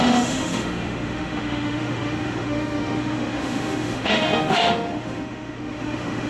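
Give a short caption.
Komatsu PC200 hydraulic excavator's diesel engine running steadily under load while the bucket digs soil. Several sharp metallic clanks and scrapes from the bucket and arm come through.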